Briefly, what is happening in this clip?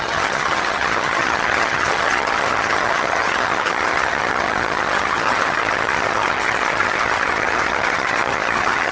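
Concert audience applauding in a large church.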